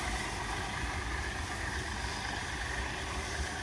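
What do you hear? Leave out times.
Steam-hauled train running in the distance along the line, a steady low rumble mixed with wind on the microphone.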